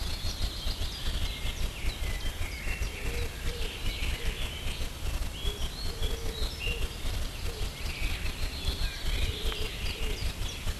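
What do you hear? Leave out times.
Woodland birds singing on and off, in bursts of high chirping, over a constant low crackling noise.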